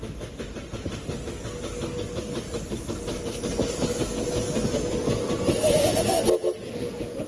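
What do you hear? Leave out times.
4-4-0 steam locomotive approaching and passing with its train of open passenger cars.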